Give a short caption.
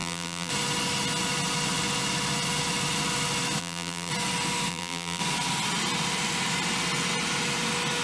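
Electric motor of a Greenpower race car running steadily on a stand, driving the chain through its derailleur gearing: a steady mechanical whir with a constant whine.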